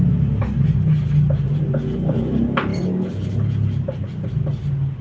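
Marker writing on a whiteboard: short scratchy strokes and light taps of the felt tip, over a low steady hum.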